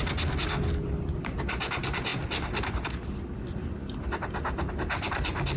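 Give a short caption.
Coin scraping the coating off a $2 paper scratch-off lottery ticket: fast, fine scratching in runs with a few short pauses. The coating is rough and takes hard scratching.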